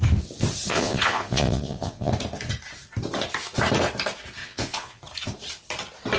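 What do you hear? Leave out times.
Oracle cards being swept together and slid across a tabletop.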